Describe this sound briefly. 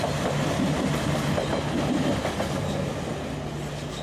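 A DB Regio Siemens Desiro two-car diesel railcar passes with its engines droning steadily.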